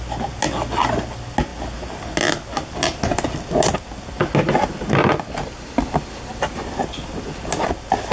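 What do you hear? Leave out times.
A cardboard trading-card box being handled on a table: irregular knocks, taps and scrapes as it is set down and turned, with a few sharper knocks scattered through.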